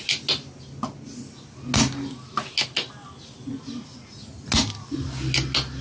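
Scattered sharp clicks and taps of a soldering iron tip against the solder joints and copper side of a CRT TV circuit board while a capacitor is being desoldered, the two loudest about two and four and a half seconds in.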